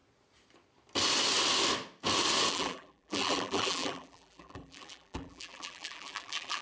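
Electric blade grinder chopping shelled peanuts in short pulses, starting about a second in, with several loud bursts and quieter bursts later on. The peanuts are being chopped only coarsely, not to a flour.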